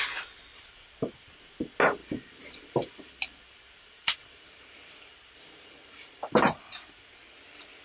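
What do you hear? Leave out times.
Plastic LEGO parts clicking and knocking as wheels are pushed onto half Technic pins and the model is handled.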